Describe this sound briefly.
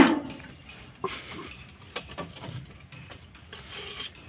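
Steel trowel scraping and spreading cement mortar over the back of a ceramic floor tile in short rasping strokes.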